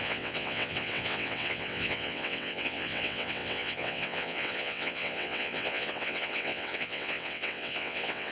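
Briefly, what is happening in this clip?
Crowd noise from a gathering of people: a steady, dense crackling haze of many small sounds.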